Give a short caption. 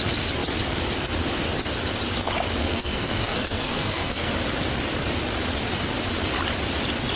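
Steady outdoor background hiss.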